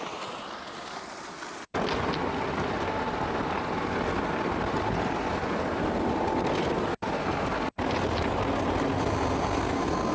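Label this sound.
water, vehicle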